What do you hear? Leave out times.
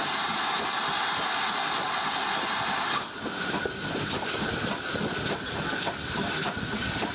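GWR 52xx-class 2-8-0 tank steam locomotive heard from the cab side.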